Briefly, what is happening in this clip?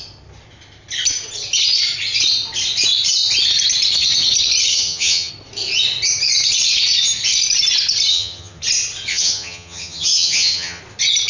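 Caged albino parrots chattering shrilly in long bursts of rapid calls.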